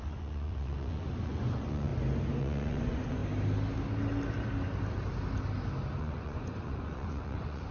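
A car driving past close by. Its low engine hum and tyre noise grow louder toward the middle and then slowly fade.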